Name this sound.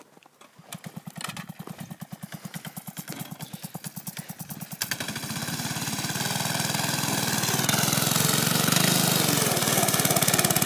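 go-kart engine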